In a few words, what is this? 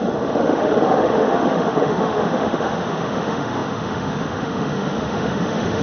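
ocean waves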